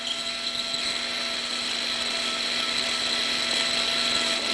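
High-speed otologic surgical drill with a cutting burr grinding mastoid bone under water irrigation, opening toward the lateral semicircular canal: a steady whine over a hiss, growing slightly louder.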